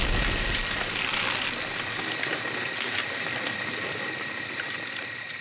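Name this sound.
chirping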